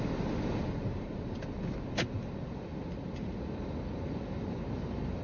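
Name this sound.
car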